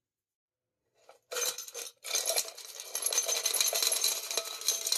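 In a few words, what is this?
metal parts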